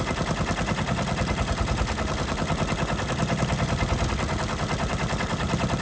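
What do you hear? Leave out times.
Brother multi-needle embroidery machine stitching at speed, a fast, steady needle clatter as it sews the fill of a rose design.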